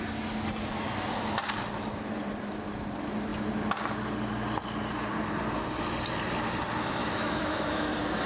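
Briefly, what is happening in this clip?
Fire engine's diesel engine running steadily at the scene of a truck fire.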